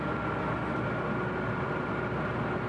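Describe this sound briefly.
Komatsu bulldozer's diesel engine running steadily, heard from the operator's seat, with a steady high whine over the engine noise.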